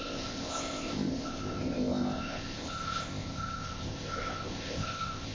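A vehicle's reversing alarm beeping steadily, about four beeps every three seconds, over a low engine rumble.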